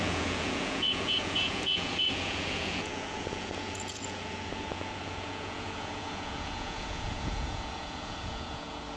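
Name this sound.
truck engine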